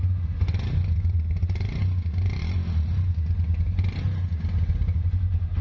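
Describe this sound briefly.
Honda CB150F's single-cylinder air-cooled four-stroke engine running, freshly rebuilt with a new piston kit, valves and timing chain, and blipped up in revs several times. The engine runs steadily with no speech over it.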